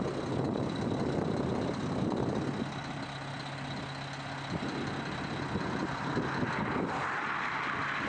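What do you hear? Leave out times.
Mack E7 12.0-litre straight-six diesel engine of a 2000 Mack RD688S dump truck running steadily.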